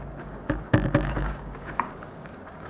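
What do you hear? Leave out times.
Cardboard box and paper inserts being handled and unpacked: rustling and scraping, with several sharp knocks.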